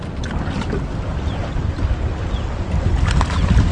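Steady low rumble of wind on the microphone and water around a small boat, with a few faint knocks about three seconds in.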